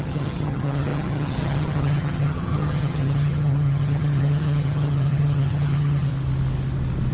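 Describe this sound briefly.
A flybridge motor yacht's engines running hard through rough inlet chop, the engine note rising and falling several times as the hull meets the waves, over the rushing and splashing of water.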